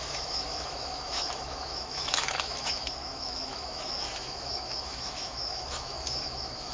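Insects chirring in a steady, high, slightly pulsing trill. A brief rustle of leaves and twigs comes about two and a half seconds in as vine branches are handled.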